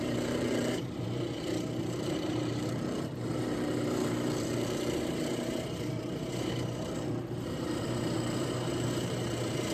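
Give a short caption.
Wood lathe spinning a square bocote blank while a turning tool cuts off its corners: a steady rasping scrape over the motor's hum.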